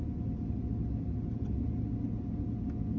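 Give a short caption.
Cabin noise of a jet airliner taxiing, heard from a window seat over the wing: a steady low rumble from the engines and the rolling aircraft, with a faint constant hum above it.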